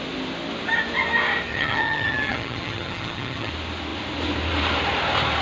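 A rooster crowing once, about half a second in: one long call held for over a second that drops in pitch at the end. A low rumble swells underneath through the second half.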